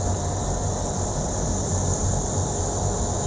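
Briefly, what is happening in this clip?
Steady electric motor hum with an even hiss over it, running without change.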